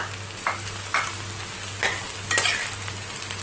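A metal spatula stirring and scraping in a kadai, mixing noodles into poha: about six separate clinks and scrapes against the pan, the sharpest about two seconds in.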